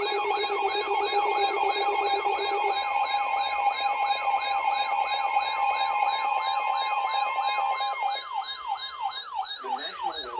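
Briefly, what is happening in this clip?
Several weather alert radios sounding their alarms together for a tornado warning.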